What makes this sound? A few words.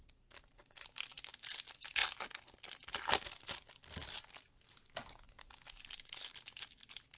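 card pack wrapper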